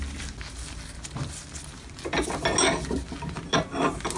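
Small metal drill-press parts being handled and set down, clinking against each other. There is a short clatter about halfway through with one loud clink, then two single clinks later.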